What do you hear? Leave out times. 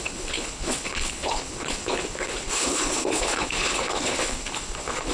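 Close-miked chewing of soft rolled pancakes filled with cottage cheese and sour cream: faint, irregular wet mouth clicks and smacks from two people eating.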